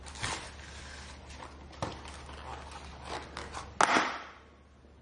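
Snack packaging being handled: scattered crinkles and clicks of cardboard and plastic, the loudest a sharp click about three and a half seconds in.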